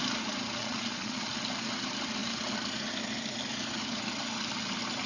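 Mini portable washing machine running a wash: a steady motor hum with water swishing in the tub.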